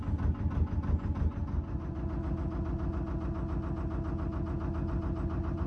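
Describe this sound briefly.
A narrowboat's engine running steadily as the boat cruises. Later it gives way to water rushing through a canal lock, with wind buffeting the microphone.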